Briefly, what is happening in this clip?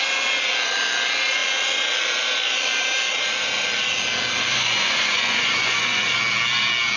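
Corded electric rotary polisher running with a foam pad pressed against a van's painted body panel, polishing in glaze: a steady motor whine whose pitch wavers slightly as the pad is worked across the paint.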